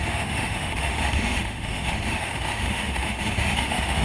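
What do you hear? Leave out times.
Motorcycle cruising at highway speed: steady engine and road noise under heavy wind rush on the microphone.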